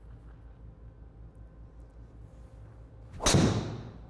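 A golf driver striking a teed ball about three and a half seconds in: one sharp, loud crack with a short fading tail. The ball was struck low on the face, toward the toe, as the golfer feels it.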